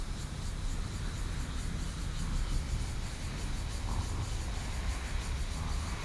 美崙海濱公園, Hualien City - In the roadside park
In the roadside park, Cicadas sound, Traffic Sound
Binaural recordings
27 August, 18:24